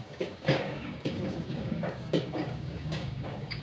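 Metal serving utensils and stainless-steel bowls clinking as food is spooned into monks' alms bowls: a handful of scattered sharp clinks, one near the end ringing briefly.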